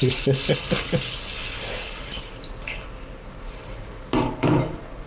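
Milk pouring from a jug into a glass baking dish, trailing off within the first second, under a few short chuckles. Then a brief two-syllable murmur of voice about four seconds in.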